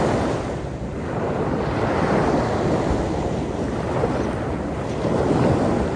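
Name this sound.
waves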